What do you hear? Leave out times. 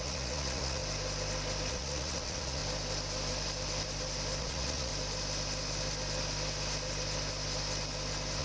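Robinson R22 helicopter on the ground after startup, its four-cylinder piston engine running and rotors turning at a steady speed. A constant, even drone with no change in pitch or level.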